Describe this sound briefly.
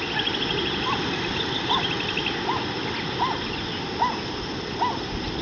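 Wild birds calling outdoors.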